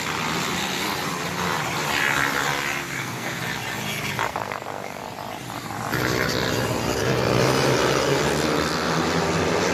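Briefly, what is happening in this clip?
A pack of small winged dirt-track race cars running laps, their high-revving engines rising and falling in pitch as they go past.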